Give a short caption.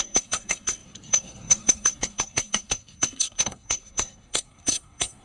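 Hand hammer beating a red-hot leaf-spring steel sword blade on a steel post anvil.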